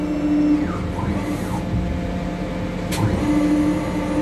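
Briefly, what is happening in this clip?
Robland CNC drilling machine running with a steady motor hum.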